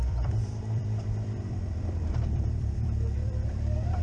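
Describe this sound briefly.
UTV engine running as the machine drives over rough ground.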